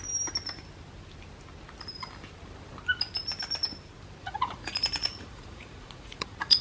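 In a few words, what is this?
capuchin monkey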